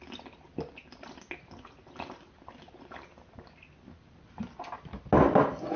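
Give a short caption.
A man gulping down a pint bottle in a quick run of faint swallows.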